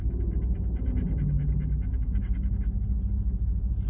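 A scratch-off lottery ticket being scratched off in quick, repeated strokes to uncover the prize amount, over a steady low rumble.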